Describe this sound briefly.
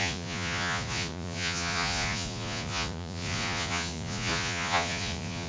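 Gloved hands kneading and squeezing raw ground beef mixed with egg and breadcrumbs in a glass bowl.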